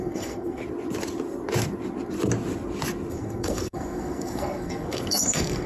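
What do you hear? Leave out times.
Handling noises of hands-on food preparation.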